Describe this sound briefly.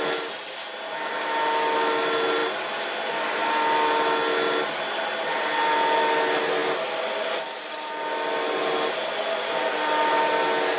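CNC bevel gear cutting machine milling the teeth of a spiral bevel gear.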